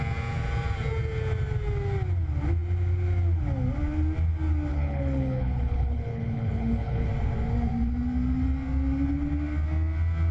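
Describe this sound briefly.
2009 Kawasaki ZX-6R's 599 cc inline-four engine at high revs on a race track, its pitch rising and falling as the rider accelerates and brakes through corners.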